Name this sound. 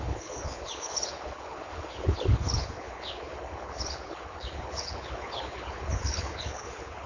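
wind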